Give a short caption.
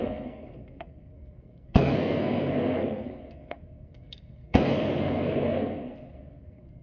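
Glock 30 .45 ACP pistol firing 230-grain hardball.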